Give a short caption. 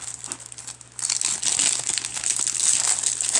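Clear plastic shrink wrap being picked at and torn off a DVD case.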